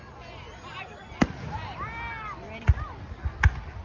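Aerial fireworks shells bursting overhead: three sharp bangs, about one and a half seconds in, near three seconds and just before the end, the last two the loudest. People in the crowd talk in between.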